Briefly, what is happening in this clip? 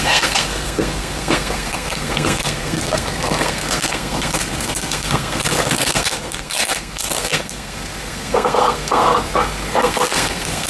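Clear plastic wrap around a cardboard parcel crinkling and tearing as hands pull at it and cut along the packing tape. The rustles, crackles and short sharp tears come in irregular bursts.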